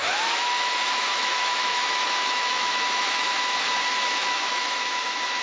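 Partly dismantled BaByliss 3Q hair dryer running with its casing off: the fan motor spins up in a fraction of a second to a steady high whine over a loud rush of air. Near the end it is switched off and the whine begins to fall as the motor winds down.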